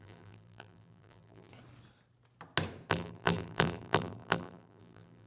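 Mallet tapping the handle of a crescent wrench about six times in quick succession, about three strikes a second, each a sharp tap with a short ring. The taps are to break loose a stuck threaded plug and stuffing box on a dump valve bonnet. The taps start about halfway in, after near quiet.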